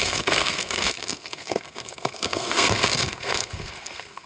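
Thin plastic wrapping crinkling and rustling as hands rummage among plastic-wrapped rolls of lace, with a few sharp crackles, the loudest about three seconds in. It dies away near the end.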